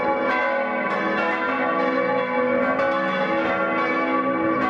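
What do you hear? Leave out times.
Full peal of the church bells of St. Dionysius, Oberbeuren: all the bells swinging and ringing together, their strokes overlapping in a dense, steady clangour.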